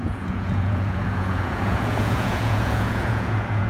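Street traffic: a vehicle engine running steadily under a swell of tyre and road noise that builds and fades through the middle as a pickup truck drives past and away.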